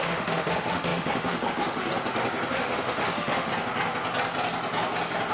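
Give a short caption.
2006 Harley-Davidson Electra Glide Classic's V-twin, fitted with a Screaming Eagle air cleaner, being started: a couple of clicks and a faint whine.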